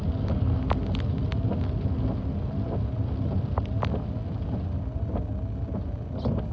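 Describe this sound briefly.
Car driving along a wet road, heard from inside the cabin: a steady low rumble of engine and tyres.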